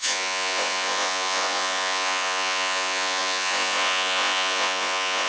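MAPP gas hand torch lighting with a sharp pop about a third of half a second in, then its flame hissing steadily as it heats a cast-iron engine block.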